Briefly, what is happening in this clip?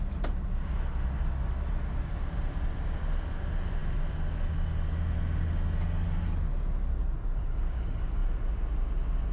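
Cab noise of an Isuzu NLR light truck under way: its diesel engine running steadily with road and tyre rumble.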